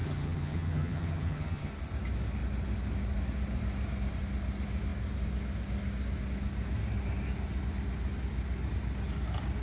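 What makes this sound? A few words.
crane engine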